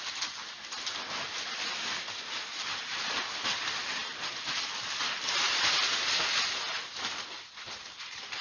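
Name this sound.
plastic bag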